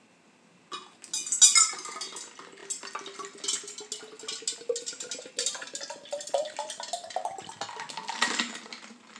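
Water poured from a plastic bottle into a stainless steel tumbler, glugging and splashing, its pitch rising steadily as the tumbler fills. A few sharp clinks come just before the pour, about a second in.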